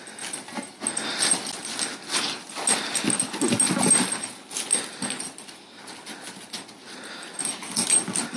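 A young Great Dane playing rough with a large inflatable rubber hopper ball: dog noises mixed with the scuffing and rubbing of teeth and paws on the ball, in irregular bursts, the loudest about three and a half seconds in.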